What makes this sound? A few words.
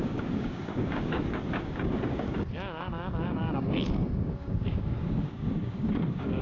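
wind, excavator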